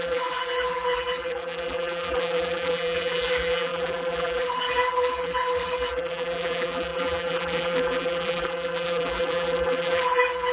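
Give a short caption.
Table-mounted wood router running at high speed with a steady high whine, its bearing-guided bit trimming a thin wooden strip. The cutting noise swells and eases again and again as the strip is pushed along the bit.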